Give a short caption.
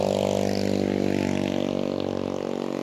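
A motor vehicle passing on the road.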